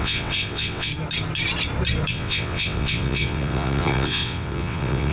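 A butcher's knife honed on a sharpening steel: quick, even ringing strokes of steel on steel, about four a second, then a pause and two slower strokes near the end.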